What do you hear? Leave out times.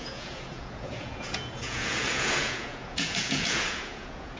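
Hand ratchet wrench clicking in short runs of three or four clicks, swung back between pulls while bolts in a diesel engine block are tightened.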